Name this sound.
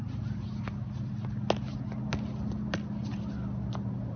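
vehicle engine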